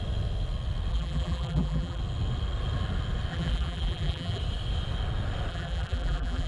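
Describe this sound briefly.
Wind rushing over the microphone and a steady rumble from a moving bike.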